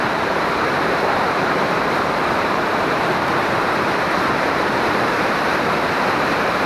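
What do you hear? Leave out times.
Small waterfalls and cascades rushing white over mossy rocks close beneath a wooden boardwalk: a loud, steady rush of water.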